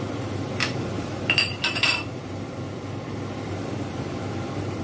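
A few sharp metallic clinks with a brief ring, between about one and two seconds in, from a stainless steel wok lid knocking against the wok, over a steady low hum.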